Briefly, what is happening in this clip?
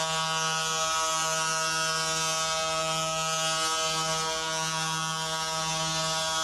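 Ice hockey goal horn sounding one long, steady, low-pitched blast that starts abruptly.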